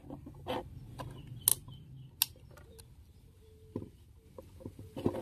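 Irregular small clicks and taps as the spring-clip speaker terminals on a small amplifier are pressed open and bare wire ends are pushed in, with light handling of its plastic case.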